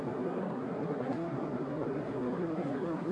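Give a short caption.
Steady in-flight cabin noise of an Embraer ERJ-145XLR: its rear-mounted Rolls-Royce AE3007 turbofans and the rush of air along the fuselage.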